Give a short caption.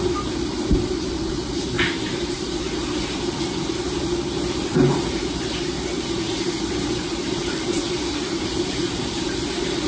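Shower running steadily behind a glass door, with a few light knocks.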